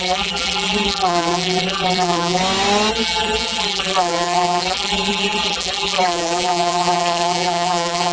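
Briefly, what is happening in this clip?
Two-stroke chainsaw running at high revs the whole time, its pitch wavering and dipping briefly under load as it cuts wood.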